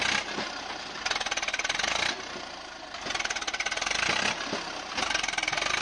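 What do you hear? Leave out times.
Swaraj 744 tractor's diesel engine working hard under load as it drags a heavily loaded soil trolley through soft ground. Its sound surges and drops again and again.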